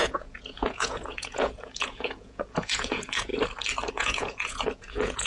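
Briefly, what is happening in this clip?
Close-miked eating: a person biting and chewing braised meat in chili oil, a dense run of short, irregular mouth clicks and smacks.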